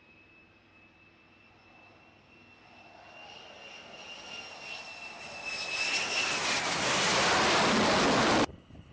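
F-35C fighter jet's turbofan engine on approach to the carrier deck: a high whine that grows steadily louder into a loud rush of jet noise as the jet comes in, its whine dropping slightly in pitch. The sound cuts off suddenly about a second before the end.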